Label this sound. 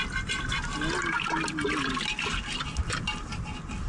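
water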